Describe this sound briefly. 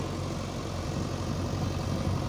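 Diesel engine of a JCB backhoe loader running with a steady low hum as the machine drives slowly past close by.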